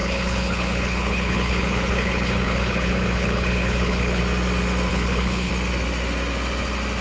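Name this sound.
tractor engine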